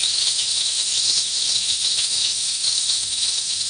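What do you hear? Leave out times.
Pieces of pointed gourd (parwal) frying in hot mustard oil in a kadhai.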